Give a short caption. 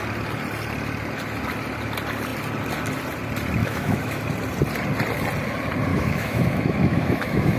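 Wind buffeting the microphone in steady gusts, over the distant drone of a Massey Ferguson 241 tractor's diesel engine working a flooded paddy with a rotavator.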